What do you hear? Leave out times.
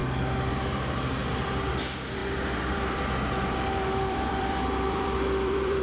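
Heavy road-paving machinery running steadily: an asphalt paver's diesel engine and a dump truck working at close range, with a constant whine over the engine noise.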